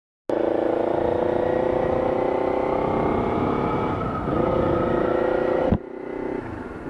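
Motorcycle engine running at low road speed, picked up by a helmet microphone wrapped in a latex glove under its foam windscreen; it cuts in abruptly about half a second in after silence, its pitch dips and picks up again near the middle. A sharp knock comes about six seconds in, after which the engine is heard much more quietly.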